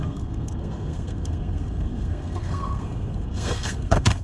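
A freshly caught rohu thrashing and slapping against the landing net and the metal chequer-plate deck as it is lifted out, a quick run of sharp slaps and knocks near the end, over a steady low rumble.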